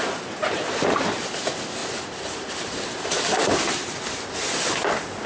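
Plastic packaging bags rustling and crinkling as wrapped parts are handled and pulled out of a cardboard box, with three louder rustles: about half a second in, midway, and near the end.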